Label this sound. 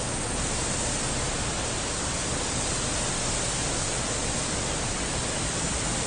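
painting system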